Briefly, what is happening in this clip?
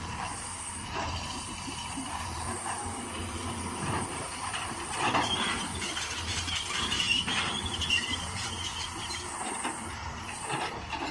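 Caterpillar 320D hydraulic excavator working: its diesel engine runs steadily under load.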